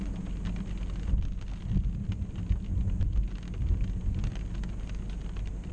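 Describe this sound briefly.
Rain pattering on a car's windshield and roof, with low rumbles of thunder from a nearby lightning storm coming and going.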